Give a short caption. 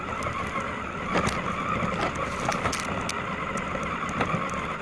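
Electric RC car's motor and gear drivetrain whining steadily as it drives over snow, heard from on board, with scattered clicks and knocks from bumps.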